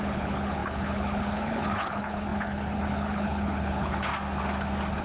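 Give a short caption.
Volvo EC210B LC excavator at work: its diesel engine runs steadily under load, with faint rising and falling hydraulic whines and occasional knocks and clunks as it digs.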